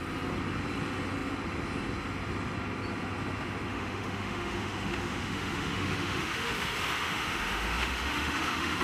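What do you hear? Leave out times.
Heavy diesel construction machine running steadily.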